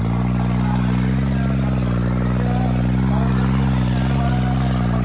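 Diesel tractor engine running hard under heavy load while dragging a weighted pulling sled, a steady deep drone that wavers slightly in pitch.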